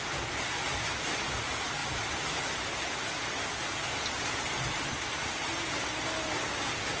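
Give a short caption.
Steady, even rushing noise at a constant level, spread from low to high pitches, like heavy rain or a running fan.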